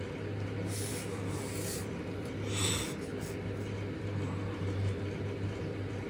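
A steady low hum fills the room, and a person gives two short, hissy breaths through the nose, about one and two and a half seconds in.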